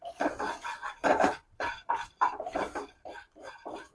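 Peanuts rattling and scraping in a non-stick kadai as a wooden spatula stirs them while they dry-roast, in short irregular strokes a few times a second.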